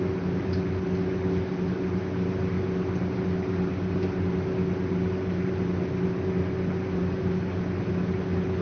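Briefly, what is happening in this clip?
A steady machine hum throughout.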